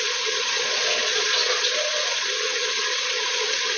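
Chicken and masala frying in oil in an aluminium pot, a steady sizzle. The masala is fully fried and has begun to release its oil.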